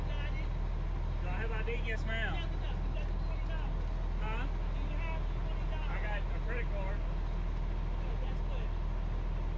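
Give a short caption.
Diesel engine of a 2000 Freightliner FLD 112 semi truck idling steadily, heard from inside the cab, under people talking in low voices.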